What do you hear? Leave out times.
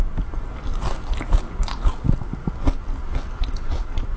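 Close-miked eating sounds of a matcha ice-cream cone: many small wet mouth clicks, licks and soft bites.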